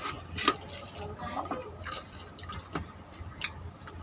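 Eating rice and vegetable curry by hand: fingers squeezing and mixing the food on a plate, then wet chewing, heard as a scatter of soft, wet clicks.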